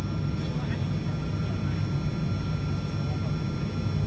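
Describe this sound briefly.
Inside the cabin of an ATR 72 turboprop airliner, the engines and propellers drone steadily on the descent: a deep, even hum with a thin steady whine above it.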